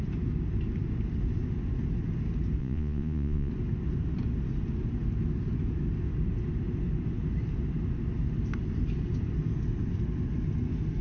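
Steady low rumble of jet engine and airflow heard from inside the cabin of an Airbus A330 in flight, with a faint tick a little after eight and a half seconds in.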